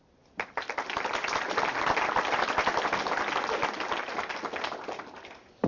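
Audience applauding, starting about half a second in, holding strong and then dying away over about five seconds, with a single thump just before the end.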